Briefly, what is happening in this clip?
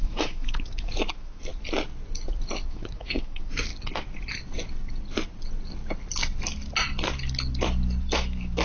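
Close-miked chewing of a banh mi: the crispy baguette crust crunches with each bite and chew in a quick, irregular run of crackles.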